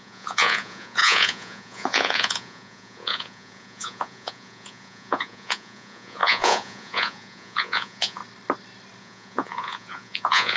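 Sounds of a person signing: short rustles as hands brush against a shirt and body, scattered light taps, and one sharp slap about six and a half seconds in, over a faint steady low hum.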